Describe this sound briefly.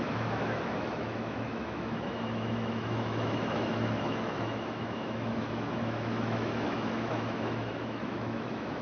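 R160 New York City Subway train running, a continuous rumble of wheels and running gear over a steady low hum that swells and eases.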